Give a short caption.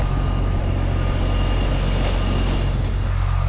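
Heavy-duty tow truck's diesel engine running steadily.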